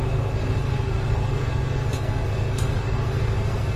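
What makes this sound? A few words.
boat engine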